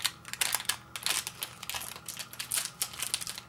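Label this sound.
wrapper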